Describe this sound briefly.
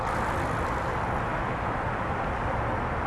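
Steady rumble of city street traffic.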